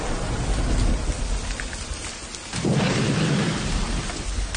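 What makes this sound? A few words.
wind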